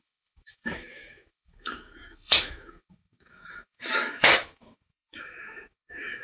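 Two sharp hand slaps about two seconds apart, with faint breaths and small mouth noises around them.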